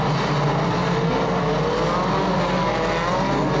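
A pack of banger racing cars running hard around a shale oval: several engines drone together at once, with one engine note rising slowly in pitch through the middle.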